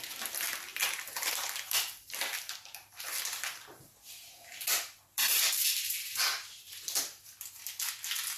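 Small plastic bag of assorted monitor screws being handled and opened: irregular crinkling and rustling with small sharp clicks. The loudest bursts come about one and a half seconds in and again around four and a half to five and a half seconds in.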